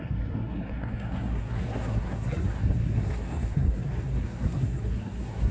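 Wind buffeting the camera microphone over small waves lapping at the pebble shoreline, with a steady low hum running underneath.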